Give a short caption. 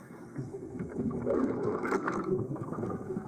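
Scuba divers breathing through regulators, heard underwater.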